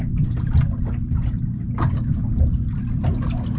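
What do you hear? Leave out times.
Water slapping and lapping against the hull of a small fishing boat in irregular splashes, over a steady low hum.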